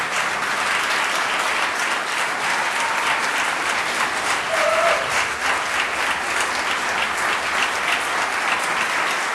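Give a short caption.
Audience applauding, breaking out suddenly and continuing steadily.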